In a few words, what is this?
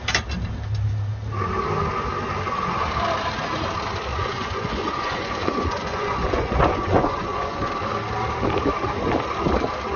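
motor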